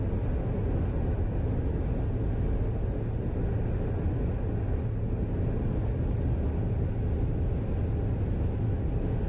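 Steady low rumble of road and engine noise heard inside a car cruising at highway speed.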